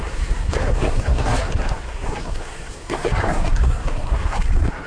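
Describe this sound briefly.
Canoe being paddled through choppy, windblown water.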